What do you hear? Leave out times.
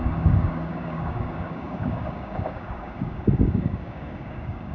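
ScotRail Class 170 Turbostar diesel multiple unit passing.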